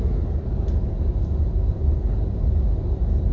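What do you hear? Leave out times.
Steady low rumble inside a stationary car's cabin, with a few faint ticks.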